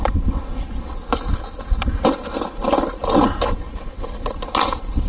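Wind buffeting the microphone as a low rumble, with scattered short clicks, scrapes and crunches over it.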